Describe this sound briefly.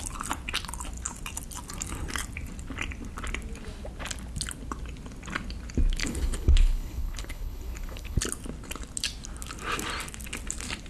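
Close-up chewing and crunching of sauced fried chicken eaten with rice: a string of small crisp crackles from the fried coating mixed with chewing.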